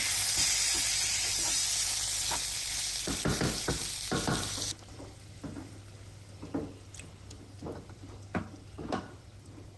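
Rice and red lentils sizzling in hot ghee in a non-stick pan while a wooden spatula stirs them, with a few sharp scrapes and knocks about halfway through. The sizzling then cuts off suddenly, leaving only faint taps of the spatula.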